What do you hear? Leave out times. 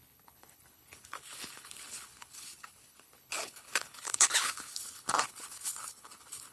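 A few sharp plastic clicks and taps from a small plastic tube of slime being opened and handled.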